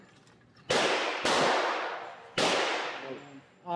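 Three gunshots, the first about a second in, the second half a second after it and the third about a second later, each with a long echoing decay off the walls of an indoor shooting range.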